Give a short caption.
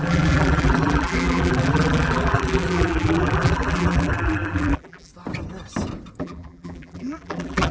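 Ski-Doo snowmobile's two-stroke engine revving under load as the sled is driven up loading ramps, its pitch rising and falling with the throttle.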